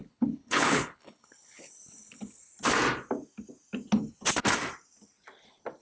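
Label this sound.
nail gun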